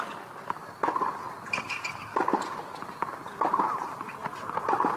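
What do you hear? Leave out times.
A tennis rally on a hard court.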